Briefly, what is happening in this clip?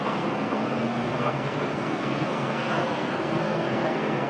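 Stock car V8 engines running around an oval track, mixed with a constant babble of voices from the grandstand.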